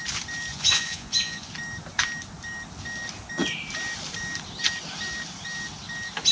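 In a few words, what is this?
tie-down strap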